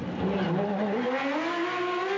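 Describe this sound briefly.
Rally cars at speed on a closed road.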